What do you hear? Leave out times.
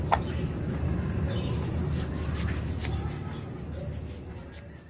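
Wooden pieces of a handmade toy scissor clicking and tapping as they are handled and worked on a tabletop.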